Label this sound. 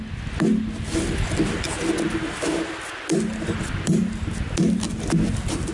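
axe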